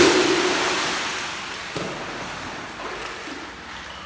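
A person plunging into a swimming pool: one loud splash just after the start, then churning water dying away over about three seconds, with a smaller splash about two seconds in.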